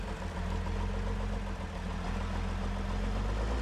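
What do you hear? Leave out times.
Praga V3S six-wheel-drive trial truck's engine working under load as it crawls over rough ground.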